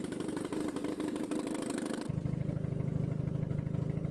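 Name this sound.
car engine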